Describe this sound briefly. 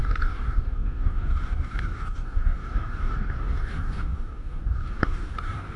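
Skis sliding and scraping over groomed snow with wind rumble, muffled by an action camera's waterproof case, rising and falling in uneven surges.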